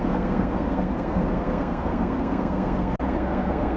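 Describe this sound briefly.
Steady low drone of a car ferry's engines under a broad rush of air on the open deck.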